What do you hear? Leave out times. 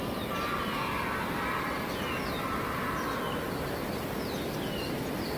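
Natural outdoor ambience.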